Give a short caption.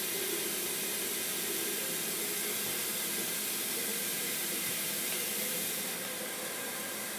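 Kitchen faucet running steadily into the glass carafe of a Bodum Santos electric vacuum coffee maker, filling it with 12 cups of water.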